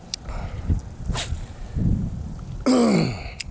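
A man's loud sigh, falling in pitch, about three seconds in, over the low rumble of wind on the microphone.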